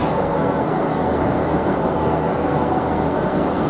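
Southern Class 377 Electrostar electric multiple unit pulling out of the platform, giving a steady, even running noise of wheels and traction equipment at low speed.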